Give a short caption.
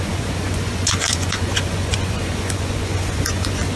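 A small square of origami paper being folded and pressed flat by hand.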